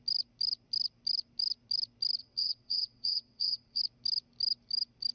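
A cricket chirping in an even rhythm, about three short high chirps a second, over a faint low hum.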